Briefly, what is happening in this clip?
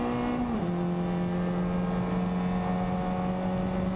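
Small touring race car's engine heard from inside the cockpit, running hard at high revs.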